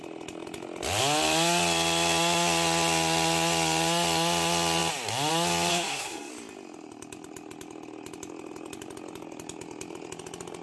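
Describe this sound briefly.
Holzfforma G660 chainsaw being broken in, bucking thin logs: four spells of full throttle, the engine pitch dipping and recovering as the chain bites.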